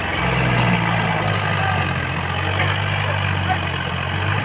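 Tractor's diesel engine running steadily, a low even engine note with no break.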